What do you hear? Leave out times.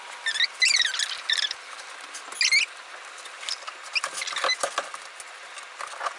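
Spatula scraping chocolate frosting out of a glass mixing bowl and spreading it on a cake: short, squeaky scrapes at irregular intervals, with quiet pauses between them.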